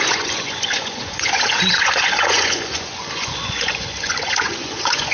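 Hands sloshing and groping through shallow muddy water, with small splashes and trickles. The sound cuts out briefly near the end.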